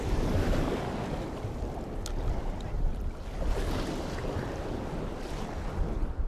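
Shallow bay surf washing and breaking around a wading angler, with wind buffeting the microphone; one sharp click about a third of the way in, and the sound fades out near the end.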